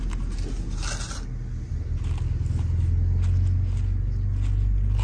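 Light scraping and crinkling as a plastic mould is lifted off a foil tray and kinetic sand is pressed by hand, over a steady low rumble.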